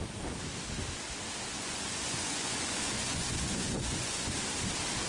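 Strong gusting wind rushing through leafy trees, with wind buffeting the microphone as a low rumble. The rush of leaves swells louder about halfway through.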